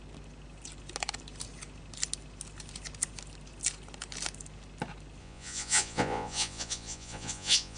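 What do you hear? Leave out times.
Clear adhesive tape being pulled off its roll and wound around a bundle of thin wire stems.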